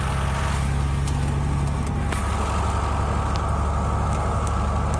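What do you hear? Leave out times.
Cabin sound of a 1966 Reims Cessna F172G light aircraft on the ground, its six-cylinder Continental O-300 engine and propeller running steadily at low taxi power.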